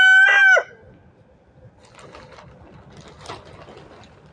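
A rooster crowing once, a loud drawn-out crow that ends about half a second in. Afterwards, faint rustling as black plastic sheeting is pulled off a raised garden bed.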